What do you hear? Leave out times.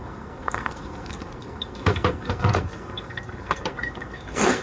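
Kettle pouring a thin stream of water onto coffee grounds in a paper-filter pour-over dripper, faint.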